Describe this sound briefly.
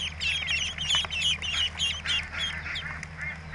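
A crowd of ducklings peeping continuously: many rapid, high, overlapping chirps.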